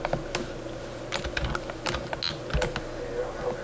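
Scattered light clicks of a computer keyboard and mouse, irregular and a few to the second, the loudest about two and a half seconds in, over a faint steady hum.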